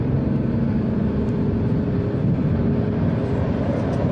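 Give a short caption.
Pickup trucks driving toward the camera on a gravel road.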